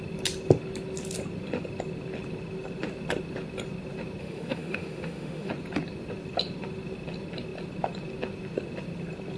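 Close-miked, slow chewing of a soft white edible chalk: faint, moist crackling and small crunching clicks scattered throughout, with one sharper click about half a second in.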